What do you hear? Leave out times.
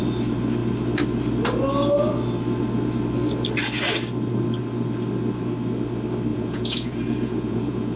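Balut eaten by hand: faint clicks of the eggshell being peeled and small wet eating sounds.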